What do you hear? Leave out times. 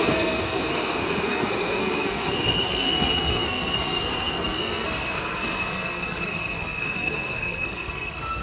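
R160 subway train pulling into an underground station and slowing to a stop, running with a steady rumble while its wheels squeal in several high tones one after another.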